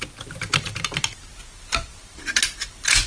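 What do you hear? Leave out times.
Small clicks, taps and light scraping of metal parts being handled and fitted onto a pre-war model locomotive, with a few sharper clicks standing out.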